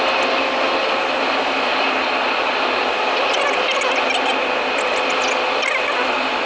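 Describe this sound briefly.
Steady road and wind noise inside a 2025 Ram 1500 pickup's cabin at freeway speed, thin and without low rumble.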